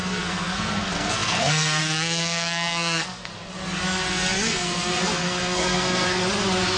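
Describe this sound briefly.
Small youth dirt bike engines revving hard along a dirt trail, the pitch climbing and dropping again and again as the riders throttle up and shift.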